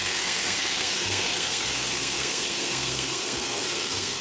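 Water being poured into a hot wok where chicken is frying in chili paste: a steady, even rush of sound.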